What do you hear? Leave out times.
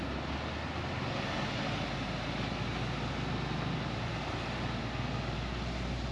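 A heavy fire truck's diesel engine runs low and steady as the truck moves slowly off along the road, among general street traffic.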